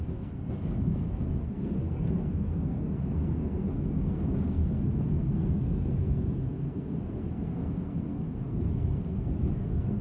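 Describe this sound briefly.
R46 subway train running along the track, heard from inside the car.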